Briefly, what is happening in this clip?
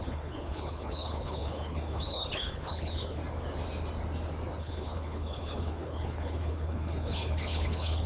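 Small birds chirping over and over, many short calls, above a steady low hum.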